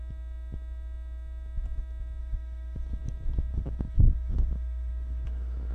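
Steady low electrical mains hum on a poor-quality recording, with faint scattered clicks and one louder low thump about four seconds in.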